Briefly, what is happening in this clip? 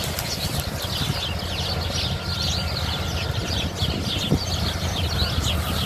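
Diesel locomotive engine running as it rolls slowly toward the listener, its low drone growing steadily louder.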